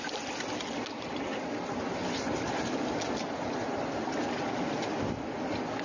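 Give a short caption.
Steady rush of river water pouring through rapids into a rocky pool.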